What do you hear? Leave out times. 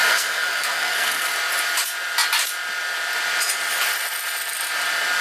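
Wood lathe spinning a wooden cup blank while a hand-held turning tool cuts it, a steady scraping hiss of steel on wood.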